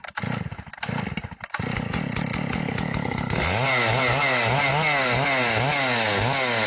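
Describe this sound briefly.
Farmertec G660 two-stroke chainsaw being started.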